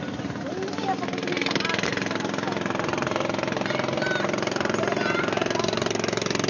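A small boat engine running steadily with an even, fast-pulsing drone that gets louder about one and a half seconds in.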